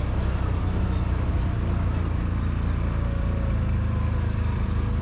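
CFMoto CForce 1000 ATV's engine running steadily under way, a constant low drone.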